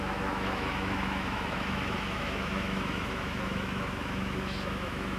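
Rescue helicopter hovering: a steady drone of engines and rotor, with a fast low beat under an even hum.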